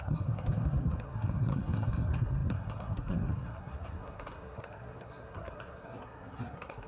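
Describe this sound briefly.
Gusty wind buffeting the microphone in loud, uneven low rumbles that swell and ease, over a steady rushing sound, with scattered faint light ticks.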